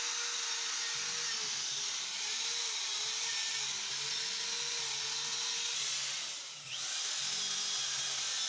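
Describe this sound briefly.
Handheld electric power tool running at high speed against the casing of a manual transmission: a steady high whine with a rasping hiss.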